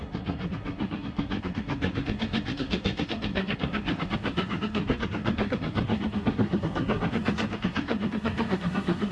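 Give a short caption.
A small steam tank locomotive working a train of vintage carriages, its rapid exhaust beats growing louder as it approaches and passes.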